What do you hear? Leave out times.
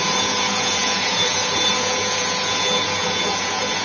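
Black & Decker HVLP400 electric paint spray gun switched on and running while spraying paint: a steady rushing air noise with a high motor whine.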